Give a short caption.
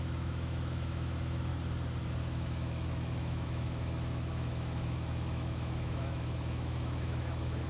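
Cockpit drone of a Cessna O-2A Skymaster flying on its rear engine alone, a six-cylinder Continental IO-360, with the front engine shut down and its propeller feathered.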